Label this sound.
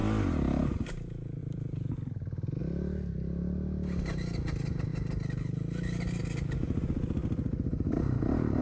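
dirt bike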